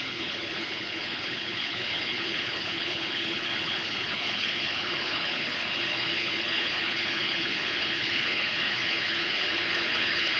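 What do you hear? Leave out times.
Sound decoder in a Tenshodo HO-scale 500 Series Shinkansen model playing the train's recorded running sound as the model runs: a steady hiss with a low hum, slowly growing louder as it comes close.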